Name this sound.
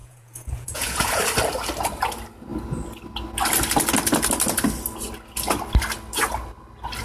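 water splashing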